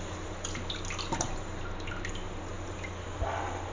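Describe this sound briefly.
Wet soaked rice and lentils scooped by hand out of a steel bowl of water and dropped into a mesh strainer, with water dripping and splashing back into the bowl in small irregular splashes.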